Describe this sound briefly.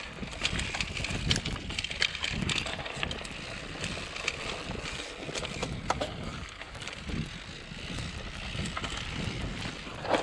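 Mountain bike riding over a rocky dirt trail: a steady rush of tyre and trail noise with frequent knocks and clatter as the wheels hit rocks.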